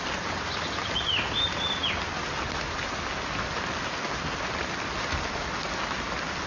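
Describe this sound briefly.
Steady rain falling: an even hiss of many small drops.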